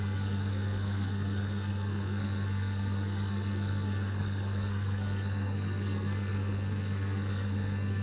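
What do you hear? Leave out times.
1960s–70s tractor engine running at a steady speed, powering a forage wagon's unloading gear as it discharges chopped corn silage. A loud, unchanging low drone.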